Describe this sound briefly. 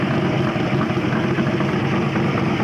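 Cobra replica's engine idling steadily and loudly through its side exhaust pipes.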